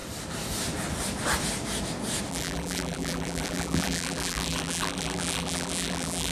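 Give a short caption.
Quick, repeated scratching and rubbing strokes of a writing tool moving across a writing surface, going on throughout.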